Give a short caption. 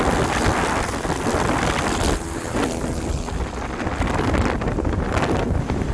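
Loud, steady rush of freefall wind buffeting a camera microphone during a skydive from a helicopter.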